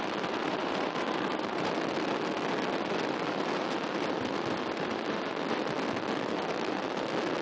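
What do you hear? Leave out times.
A large fireworks display going off in a dense, continuous barrage of crackles and bangs.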